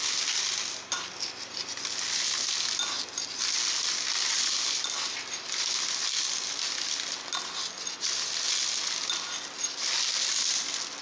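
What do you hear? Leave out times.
Salt sprinkled by hand over quartered cucumbers in a plastic bowl.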